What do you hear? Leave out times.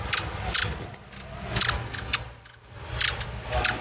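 Hummingbird giving about a dozen short, sharp chip notes at uneven intervals while it feeds at flowers.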